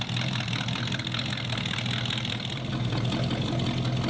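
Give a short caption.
400 stroker Chevrolet small-block V8 running at a steady idle through a Remus side exhaust.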